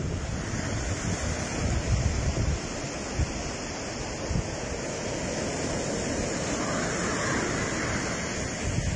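Sea waves breaking and washing up a shingle beach, a steady surf hiss, with wind buffeting the microphone in low gusty rumbles.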